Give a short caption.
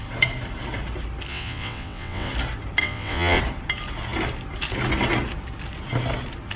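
Chocolate frosting being spread and smeared over a cake, giving irregular soft scraping sounds.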